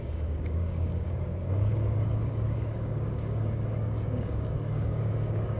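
A steady low rumble, a little stronger from about one and a half seconds in, with a few faint clicks over it.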